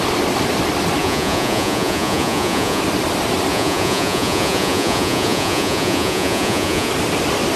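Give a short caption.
Waterfall rushing steadily, with low gusts of wind on the microphone now and then.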